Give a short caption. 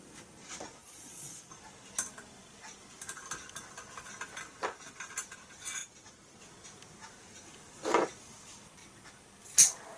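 Small metal clicks and knocks from a Meccano model steam engine's parts as they are handled.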